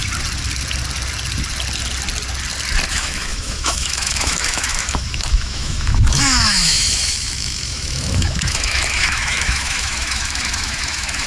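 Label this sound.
fishing reel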